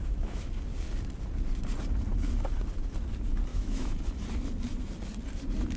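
Rustling of tarp fabric, handled at its edge, with scattered small crackles and clicks from dry leaf litter.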